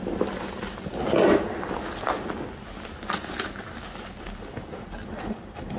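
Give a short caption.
Blocks of gym chalk crushed and broken apart by bare hands: soft, powdery crunching and crumbling.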